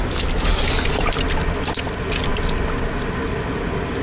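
Footsteps and scuffing on rocks and dry brush as someone climbs down a rocky riverbank: scattered clicks and crackles, with one sharper knock about two seconds in, then quieter.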